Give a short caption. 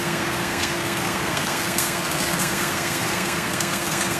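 Kitchen range hood fan running steadily: a constant hum under an even rushing hiss.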